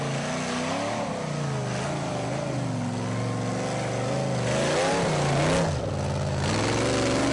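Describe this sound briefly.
Ford-powered rock bouncer buggy's engine revving hard over and over as it climbs a steep rocky hill, its pitch rising and falling with the throttle.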